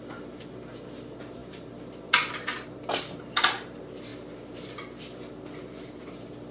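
Hard objects knocking and clattering as they are handled and moved about: three sharp clanks between about one and a half and three and a half seconds in, then a couple of lighter knocks, over a steady low hum.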